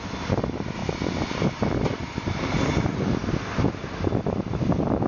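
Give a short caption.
ATR 42-600's Pratt & Whitney PW127 turboprop engine running during pushback: a steady high whine over a rough, fluctuating rumble.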